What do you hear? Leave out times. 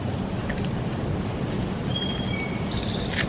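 A steady, high-pitched chorus of insects runs underneath.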